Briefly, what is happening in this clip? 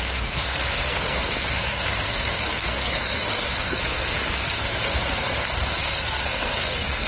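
Fountain jets spraying and falling back into a pond: a steady, unbroken rush of splashing water, with a low rumble underneath.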